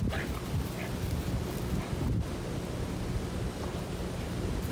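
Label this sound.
dog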